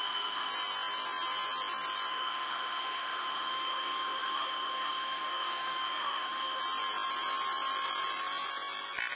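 Electric hand drill running steadily, spinning a homemade stirring rod to mix water into a pail of paint, with a constant whine over the motor noise; it fades out near the end.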